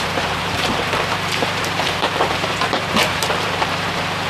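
Steady rain falling, with sharp irregular taps of drops landing close by.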